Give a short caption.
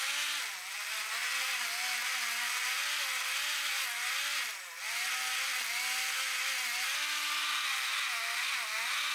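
Cordless rotary tool with a small wire-brush bit scrubbing grime off a vintage Honda mini engine case: a steady motor whine that wavers in pitch as the brush is pressed into the metal, over a harsh scrubbing hiss.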